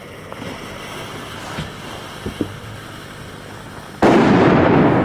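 A firecracker (Böller) going off about three and a half seconds in: one sudden loud bang with a long fading tail, after a few faint clicks.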